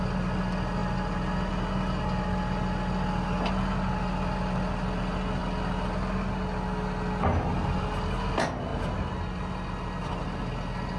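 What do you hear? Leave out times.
A heavy vehicle engine running steadily, with a few sharp knocks.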